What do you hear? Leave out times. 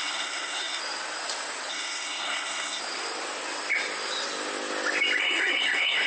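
Steady high-pitched insect chorus, with wild bird chirps over it.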